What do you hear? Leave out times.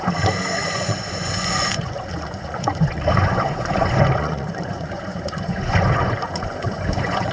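Underwater sound picked up by a camera on a reef dive: a steady, uneven low rumble of water moving around the camera.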